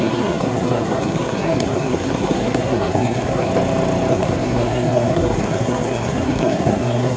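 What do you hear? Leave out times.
Electro-Arges RT1 2000 W electric fan heater running.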